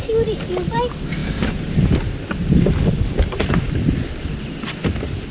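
Low, uneven rumble of wind and handling noise on a fishing boat, with scattered light knocks and clicks and a few brief, indistinct voice sounds near the start.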